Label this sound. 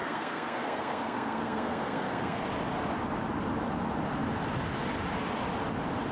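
jet engine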